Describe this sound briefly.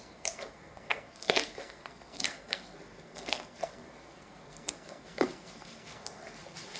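Jiggly water slime (clear glue activated with baking soda and lens solution) being squeezed and poked by hand in a glass bowl.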